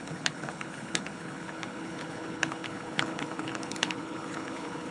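OO gauge Accurascale Class 37 model locomotive running over set-track points: a faint steady motor hum with a handful of light, scattered clicks from the wheels over the rail joints and frog. Its wheel back-to-backs have been adjusted, and there is no loud clonk at the frog.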